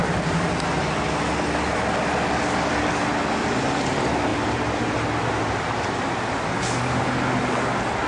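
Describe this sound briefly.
Steady rumble of road traffic.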